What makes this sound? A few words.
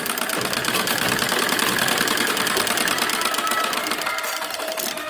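sewing machine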